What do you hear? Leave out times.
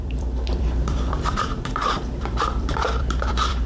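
A person eating: chewing, with irregular small wet mouth clicks.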